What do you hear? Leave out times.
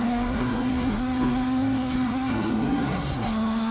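Inside the cabin of a 1600 Mk2 Ford Escort rally car, its four-cylinder engine is revving up through the gears at full speed.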